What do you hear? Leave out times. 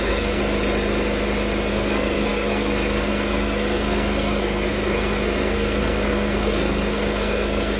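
Portable band sawmill's engine running steadily under load while the band blade cuts lengthwise through a tulip poplar log as the sawhead feeds slowly along it.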